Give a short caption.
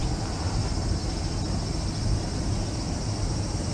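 A steady, high-pitched chorus of insects.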